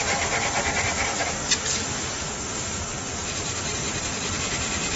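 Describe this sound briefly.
Pencil shading on drawing paper.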